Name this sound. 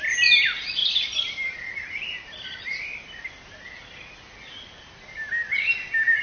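birds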